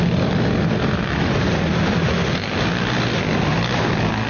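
Several racing ATV (quad) engines running at high revs, a steady drone.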